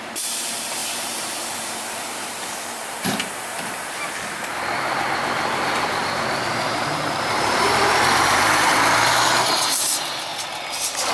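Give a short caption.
City bus pulling away from a stop.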